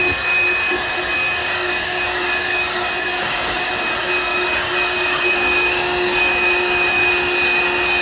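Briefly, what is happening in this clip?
THISWORX 12-volt handheld car vacuum running steadily as its nozzle is worked over carpet, a steady high motor whine over the rush of air.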